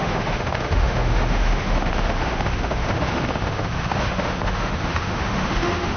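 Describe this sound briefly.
Steady road and engine noise inside a moving car, with a few faint ticks scattered through it.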